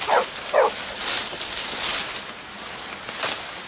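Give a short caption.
Tropical rainforest ambience: a steady high insect drone.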